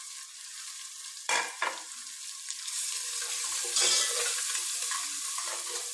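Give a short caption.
Onions and ground spices frying in oil in an aluminium pot, sizzling steadily.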